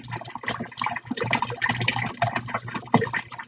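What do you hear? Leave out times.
Two small tabletop fountains running, their water jets splashing continuously back into a plastic tub in a dense, even patter. A faint steady low hum sits beneath.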